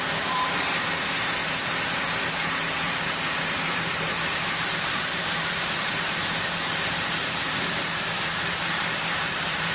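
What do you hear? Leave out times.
Large sawmill log band saw and its carriage machinery running with a steady hum and hiss.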